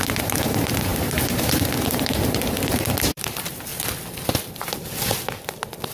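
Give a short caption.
Open fire of dry straw and leaves crackling and snapping as it burns, a dense run of sharp pops over a steady hiss.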